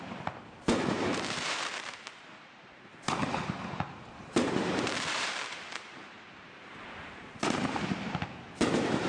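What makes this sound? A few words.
fireworks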